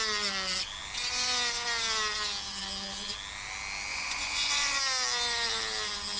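Dremel rotary tool with a cut-off wheel cutting into the plastic case of a USB charger along its seam. The motor whine wavers in pitch, dropping as the wheel bites in and picking up again, and stops at the end.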